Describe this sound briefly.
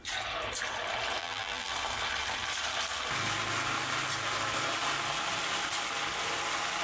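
Hot oil in a kadai sizzling and crackling as crumbled leftover-rice pakoda batter is dropped in by hand to deep-fry.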